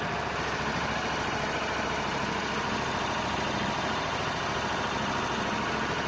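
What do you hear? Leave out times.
Zero-turn riding mower's engine running steadily after start-up.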